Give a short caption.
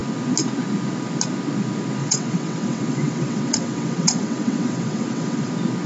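Computer mouse clicking, about eight short, sharp clicks at irregular intervals, over a faint steady low hum.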